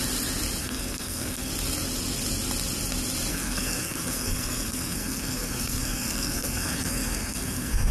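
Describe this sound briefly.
Food sizzling on a hot grill, a steady hiss.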